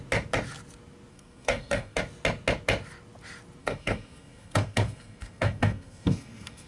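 Rubber mallet tapping the plastic housing of a Miele vacuum motor, seating the motor's parts evenly on reassembly. About twenty light taps come in quick groups of two to six, with short pauses between.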